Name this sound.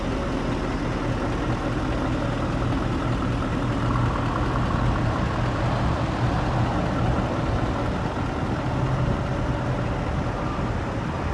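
truck engine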